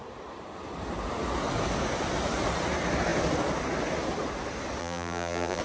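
Metro-North electric commuter train passing close by on the adjacent track: an even rushing noise of wheels on rail and moving air that swells about a second in and stays loud.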